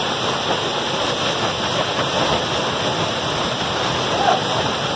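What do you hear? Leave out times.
A waterfall's steady rush of water falling onto rock and into its pool.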